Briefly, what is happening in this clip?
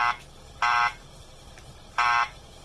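Wheelock ET70WP-2475 8-watt fire alarm speaker sounding the temporal-3 evacuation tone: three groups of three short, even beeps with a pause after each group. This is the standard fire evacuation signal.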